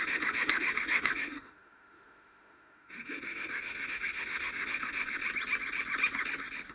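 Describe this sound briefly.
Jeweller's piercing saw cutting a piece of mother-of-pearl shell: a quick, even rasping of saw strokes in runs, stopping briefly a few times.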